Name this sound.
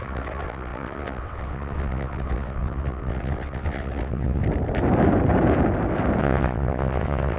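wind noise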